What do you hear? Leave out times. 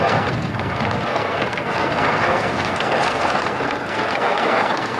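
Hay being chopped in a chaff cutter as it is fed in by hand, with the knife wheel spinning: a steady, dense rustling mechanical noise that swells a little as each armful goes in.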